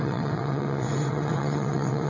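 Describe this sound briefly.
Twin-turbo, 12:1-compression Ford Mustang engine heard from inside the cabin, holding a steady drone at highway cruise.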